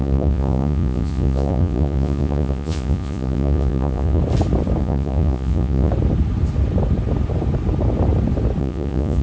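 Steady, loud low rumble of moving air on the microphone, like a running fan's airflow, with a faint steady hum and a few faint high ticks.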